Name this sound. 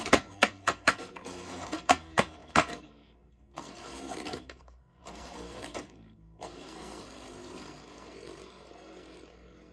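spinning top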